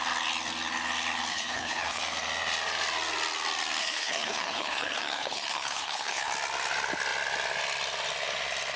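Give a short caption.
Cessna 172R Skyhawk's four-cylinder Lycoming engine and propeller at climb power, flying low overhead. The drone grows louder early on.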